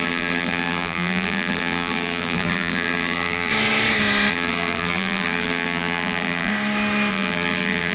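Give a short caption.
Yamaha Nytro snowmobile's four-stroke three-cylinder engine revving up and held at high revs while ploughing through deep powder.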